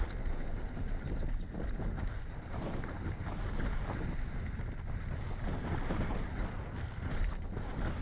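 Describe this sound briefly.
Wind buffeting the microphone and knobby tyres rumbling over a dirt trail on a fast mountain-bike descent, with frequent knocks and rattles from the bike over bumps and roots.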